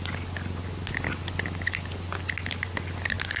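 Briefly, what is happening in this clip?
A cat biting and chewing on the bristles of a pink rubber grooming brush, heard as a run of quick, irregular clicks.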